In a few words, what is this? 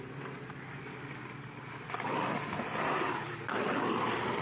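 skateboard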